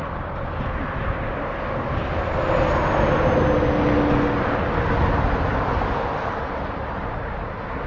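A vehicle passing on the road, its tyre and engine noise swelling about two and a half to four and a half seconds in with a slightly falling tone, over steady wind rumble on the microphone.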